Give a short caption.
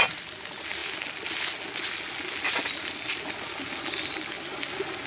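Fat melting on a flat metal pan over charcoal with a low sizzle.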